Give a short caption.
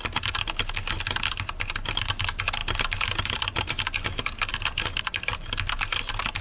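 Typing on a stock Redragon Fizz K617 60% mechanical keyboard with Outemu switches.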